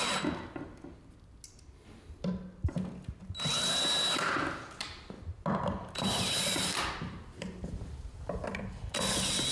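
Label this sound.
cordless drill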